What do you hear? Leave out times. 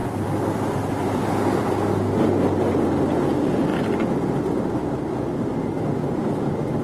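Cabin noise of a turboprop airliner beside the propeller.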